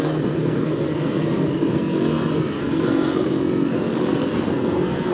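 Street traffic with motorcycle and car engines running close by, a steady engine hum whose pitch shifts about halfway through.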